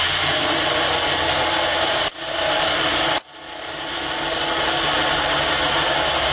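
Burr King belt grinder running with a steel knife blade, held in a wooden jig, pressed against the abrasive belt to grind a taper: a steady grinding hiss over the motor's hum. The sound drops out sharply twice for an instant near the middle.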